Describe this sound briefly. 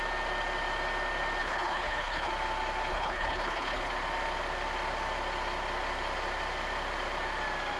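Marmon 57P semi truck's diesel engine running as the truck creeps around, with a steady high whine over the engine note.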